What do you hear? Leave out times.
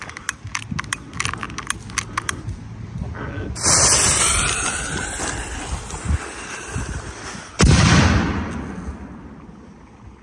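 Phantom Fireworks 500-gram consumer mortar firing. A few sharp clicks.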